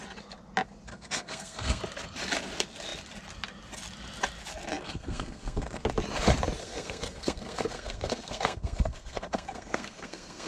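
A cardboard box and its packaging being handled and packed away: irregular taps, knocks and rustles.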